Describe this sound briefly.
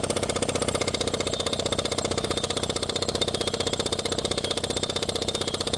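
Bobcat-mounted drill rig hammer-drilling a pilot hole for a solar ground screw into rocky clay, a steady rapid hammering over the loader's running engine.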